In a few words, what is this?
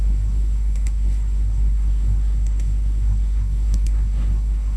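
computer mouse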